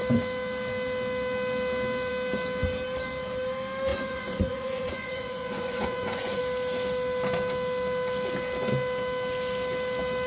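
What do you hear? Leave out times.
Wet/dry shop vacuum running steadily with a high motor whine and rushing air, sucking up water in a flood-damaged car. A few scattered knocks and taps sound over it.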